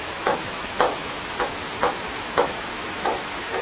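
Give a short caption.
Stylus tapping and clicking against the glass of an interactive display screen while handwriting.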